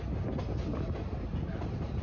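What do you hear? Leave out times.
Riding in a moving former Union Pacific caboose: a steady low rumble with irregular clicks from the wheels on the rails.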